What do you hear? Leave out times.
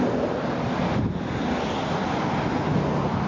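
Heavy trucks, among them a Scania, driving past one after another at close range: diesel engines running and tyre noise on the road, over steady traffic.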